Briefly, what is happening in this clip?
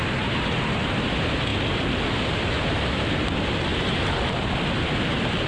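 Bobsled speeding down an ice track, heard from a camera riding on the sled.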